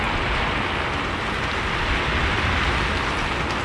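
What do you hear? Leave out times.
Steady rain falling, an even hiss that swells and eases gently.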